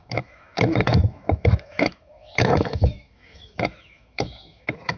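Adjustable wrench working the greasy hub nut of a New Holland tractor's front wheel: a run of sharp, irregular clicks and knocks as the wrench is turned and shifted on the nut.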